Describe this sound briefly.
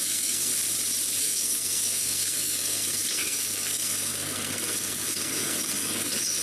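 Tractor-mounted Graecus OBK flail mulcher shredding tall cane reeds: a steady, loud hiss of chopped stalks and debris with many small ticks, over the tractor engine running steadily under load.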